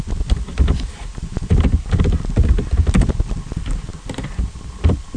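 Computer keyboard and mouse being used: irregular taps and clicks with dull thumps, as text is selected and copied and Notepad is opened.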